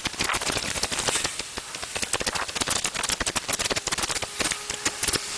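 Water in a clear plastic container fizzing as Sera Pond Algokill algaecide dissolves in it: a dense, irregular crackle of tiny bubbles popping at the foamy surface.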